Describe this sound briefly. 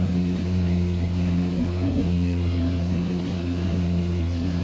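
Propeller-driven airliner's engines heard from inside the cabin.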